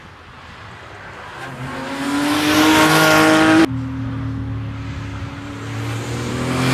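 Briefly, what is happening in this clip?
Porsche 911 flat-six engines accelerating on track with the revs climbing.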